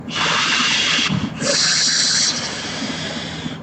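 A long hissing draw through a freshly juiced rebuildable atomiser on a vape mod as the 0.14-ohm coil build is fired for its first hit. It comes in two pulls, a shorter one and then a louder, higher one that tails off.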